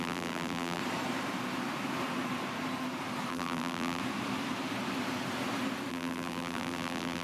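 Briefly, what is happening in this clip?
Freight train of open-top wagons rolling past at a steady speed: a continuous rolling noise of wheels on the rails.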